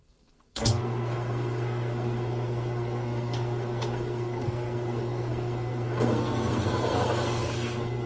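A couple of short knocks, then a wood lathe starts with a sudden steady motor hum about half a second in while a barrel trimmer is fed by hand into the end of the spinning acrylic pen blank to square it off. The cutting noise grows louder for about two seconds near the end.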